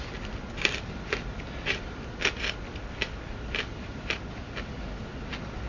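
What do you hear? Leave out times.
Chewing a Violet Crumble, a chocolate-coated honeycomb bar: irregular sharp crunches as the brittle honeycomb breaks between the teeth.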